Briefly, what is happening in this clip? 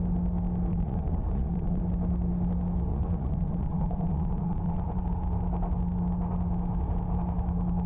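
Interior running sound of an Odakyu 60000 series MSE Romancecar motor car (Toshiba IGBT-VVVF drive, fully enclosed traction motors) travelling steadily: a continuous rumble of wheels on rail with a steady low hum. The level stays even throughout.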